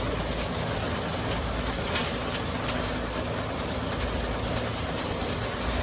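Compact enclosed road sweeper running as it drives along, its rotating side brushes scrubbing the concrete and sweeping up dry leaves: a steady mechanical hum with a couple of brief clicks.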